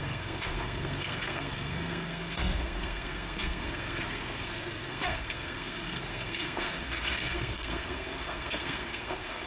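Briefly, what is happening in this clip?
Lumps of dry clay soil and stones being dug loose, lifted and dropped by hand, giving irregular sharp knocks and scrapes.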